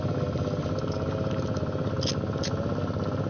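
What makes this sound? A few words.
lighter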